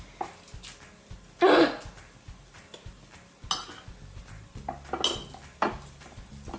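Metal stirrer and spatula knocking and scraping against a glass baking dish and a ceramic bowl while stirring a thick glue-and-instant-snow slime mixture, in scattered light knocks with one louder knock about one and a half seconds in.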